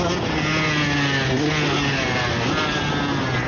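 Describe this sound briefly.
KTM 150 SX's single-cylinder two-stroke engine under race load, heard from on the bike, its pitch climbing and dropping back over and over as the throttle is opened and rolled off around the track.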